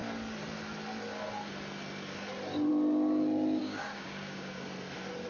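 Royal Enfield Guerrilla 450's single-cylinder engine pulling at speed in fourth gear under throttle. A vehicle horn sounds for about a second midway.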